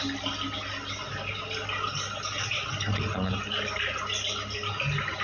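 Water trickling and splashing at the surface of a goldfish aquarium where the fish are feeding, with small crackles over a steady low hum. One louder bump comes a little over halfway through.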